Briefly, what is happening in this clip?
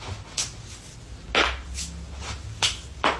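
Joints cracking.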